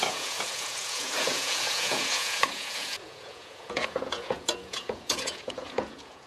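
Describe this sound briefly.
Minced meat and chili frying in oil in a metal pot, sizzling steadily while a metal spatula stirs and scrapes against the pot.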